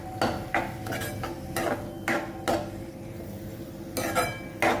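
Steel spatula scraping and clinking against a metal kadhai as soaked moong dal is stirred through an onion-tomato masala: a dozen or so short scrapes at an uneven pace.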